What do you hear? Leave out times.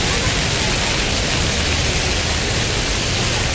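Floor fountain's many vertical water jets splashing down onto paving: a steady hiss of falling water.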